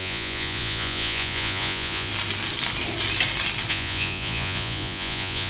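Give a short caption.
Fish steaks sizzling steadily in a little oil on a flat iron griddle (tawa), with a few light clicks as a steel spatula scrapes under the pieces and lifts them off.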